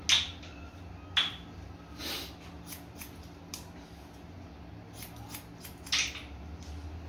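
Barber's scissors snipping through long wet hair: short, sharp snips at uneven spacing, some single and some in quick runs, over a steady low hum.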